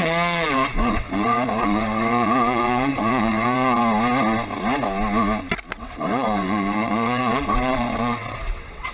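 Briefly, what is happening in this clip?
Dirt bike engine revving up and down over and over as the rider throttles on and off.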